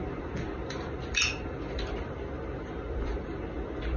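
A single sharp metallic click about one and a half seconds in, from a Zippo lighter fitted with a butane torch insert snapping shut. It stands over faint room tone.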